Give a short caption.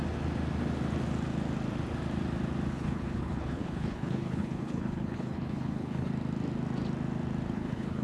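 A steady low mechanical drone with a constant hum.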